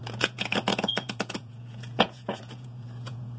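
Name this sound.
playing cards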